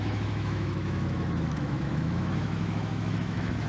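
Car engines running as cars drive slowly past, with a deep, steady engine note throughout.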